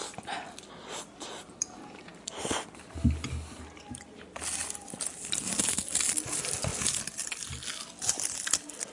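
Close-miked eating of spicy instant noodles: chewing and biting with small clicks, then a stretch of loud crunching and crinkling from about four and a half seconds in.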